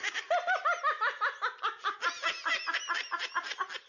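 A man and a woman laughing loudly together in quick, repeated ha-ha's, dying down a little towards the end.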